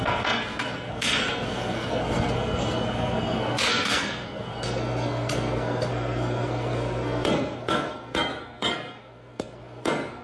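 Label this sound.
hammer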